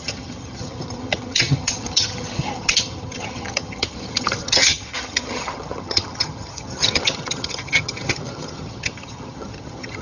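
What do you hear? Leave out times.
Scattered small metal clicks and clinks of a hand tool and a small steel spring against the parts of a Yamaha HS1 90 twin's crankcase as the spring is hooked into place.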